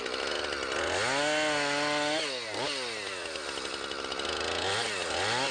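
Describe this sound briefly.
Husqvarna two-stroke chainsaw cutting through a pine trunk, its revs rising and falling again and again as the chain bites into the wood and eases off.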